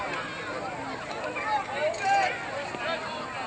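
Several voices overlapping across a youth football field: coaches, players and spectators calling out and chattering, with no single speaker standing out.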